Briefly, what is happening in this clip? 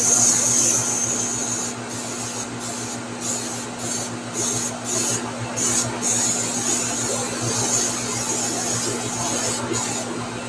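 Airbrush hissing as paint is sprayed.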